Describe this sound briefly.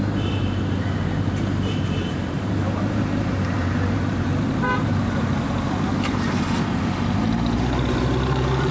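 Ferrari California T's twin-turbo V8 idling steadily.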